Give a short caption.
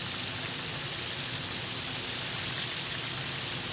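Battered pork ribs deep-frying in a stainless-steel fryer, the oil sizzling and bubbling steadily.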